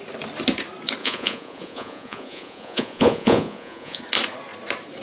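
Small hammer tapping on plastic bottle caps: a string of sharp, irregular taps, the loudest two coming close together about three seconds in.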